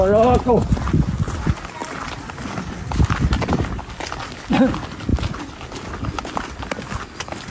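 Horse hooves clip-clopping and footsteps on a dirt and gravel road, irregular and fairly quiet. A short wavering vocal exclamation comes right at the start, and a brief laugh about four and a half seconds in.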